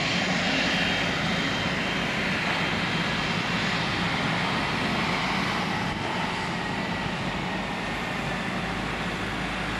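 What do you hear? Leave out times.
Jet engine noise from a Cessna Citation Latitude's twin turbofans, a steady high whine over a broad rumble.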